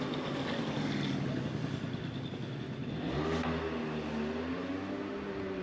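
A small motor scooter approaching and passing close by. Its engine note drops in pitch as it goes past a little over halfway through, with a single sharp click at that moment.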